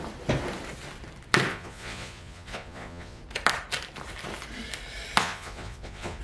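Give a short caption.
Brown parcel tape and black plastic bin-liner wrapping being cut and ripped off a guitar case with a blade: irregular sharp rips, crackles and crinkles of tape and plastic.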